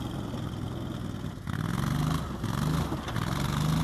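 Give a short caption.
Engine of a Max Buffalo 6x6 amphibious ATV running as it is driven over dirt and gravel, its pitch rising and falling repeatedly with the throttle.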